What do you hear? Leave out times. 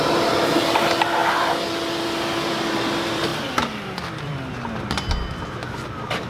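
Shop vacuum running as its hose sucks dirt and rust from a tractor's rear brake housing.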